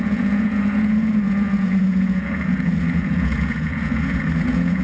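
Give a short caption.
Hobby stock dirt-track race car's engine running hard under racing load, heard from inside the cockpit, loud and continuous.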